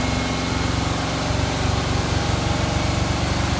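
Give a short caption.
Hoover 9 kg front-loading washing machine running a spin cycle: a steady motor hum and low drone from the spinning drum.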